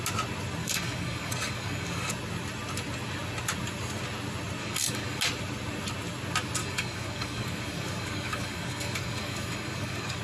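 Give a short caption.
Scattered light clicks and taps of a hand screwdriver and metal parts as screws are worked on an MEI 2000-series bill validator's bezel.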